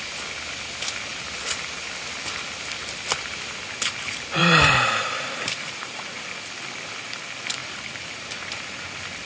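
Steady rush of floodwater running across a waterlogged yard, with scattered sharp clicks. About four and a half seconds in, a man gives one short, loud vocal sound that falls in pitch.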